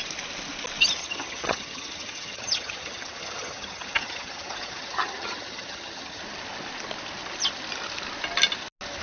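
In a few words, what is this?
animal calls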